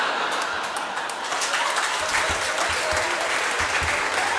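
Audience applause: many hands clapping in a steady, dense patter.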